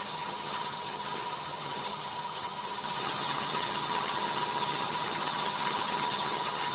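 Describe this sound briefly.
CNC milling machine cutting aluminium with an end mill under flood coolant. It makes a steady, even cutting noise with a constant whine and a high hiss that holds without breaks.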